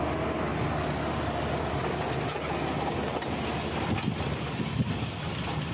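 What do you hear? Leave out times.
John Deere 6920S tractor's six-cylinder diesel engine working under load as it pulls a seed drill across the field. Its level rises and falls as the tractor moves nearer and farther away.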